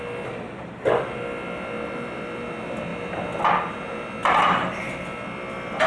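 Four sharp clanks and knocks of steel parts on a four-post car lift, about 0.5, 3.4, 4.2 and 5.5 seconds in, the third lasting about half a second, over a steady faint hum.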